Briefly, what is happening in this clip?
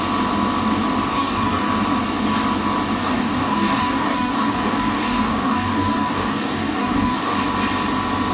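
Airbrush compressor running steadily, with air hissing through a gravity-feed airbrush as it sprays pre-shading.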